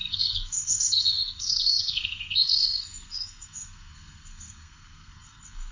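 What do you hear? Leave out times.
European goldfinches twittering.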